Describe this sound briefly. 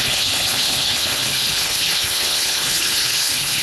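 Handheld angle grinder with a cut-off disc cutting into a motorcycle's rear frame tube, a steady harsh grinding under load.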